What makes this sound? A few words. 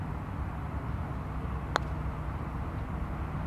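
golf putter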